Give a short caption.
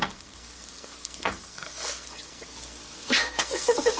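Egg roll sizzling in a rectangular nonstick egg pan on a gas hob while the pan is tilted and the roll is turned with a silicone spatula, with scrapes and knocks of spatula and pan.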